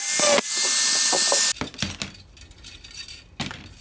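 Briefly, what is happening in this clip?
Angle grinder with a cut-off disc cutting through the steel spokes of a bicycle wheel: a loud grinding hiss over the motor's whine, broken by sharp clicks.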